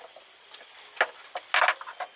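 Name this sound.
cordless drill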